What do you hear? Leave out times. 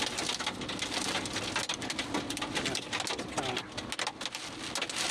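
Rain and soft hail striking a car's windshield and body, heard from inside the cabin: a dense run of irregular sharp hits over a steady rushing noise.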